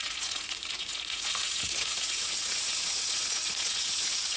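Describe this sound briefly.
Takoyaki frying in a hot sandwich cooker on a portable gas stove.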